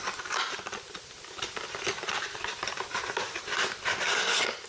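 Hands opening and handling a cardboard product box and its contents: a string of sharp clicks and knocks, with a denser rustling of packaging about four seconds in.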